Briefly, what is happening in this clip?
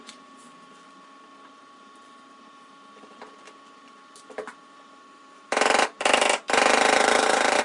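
Dent-pulling work on an aluminium bonnet: scattered light clicks and taps.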